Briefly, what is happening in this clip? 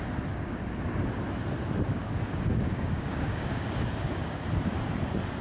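Wind buffeting the microphone in irregular gusts over a steady rush of water.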